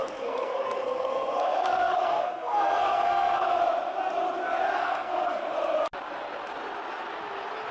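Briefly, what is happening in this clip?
Large stadium crowd of football supporters singing a chant together in long held notes.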